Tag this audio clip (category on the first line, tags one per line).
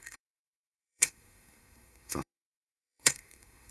Sound effects > Other
jello
slime
squelch
wet